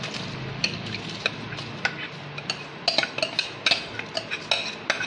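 Soaked jeeraga samba rice being tipped and scraped out of a metal bowl into boiling water in a clay pot: irregular clicks and taps of the bowl and rice, coming thicker from about halfway, over a low steady hum.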